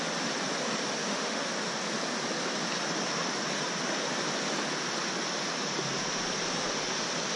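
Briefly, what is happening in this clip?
Steady rush of whitewater over the rocks of a fast mountain river.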